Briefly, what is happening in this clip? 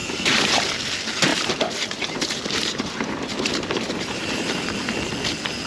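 Mountain bike descending a dirt trail, heard from a camera on the rider.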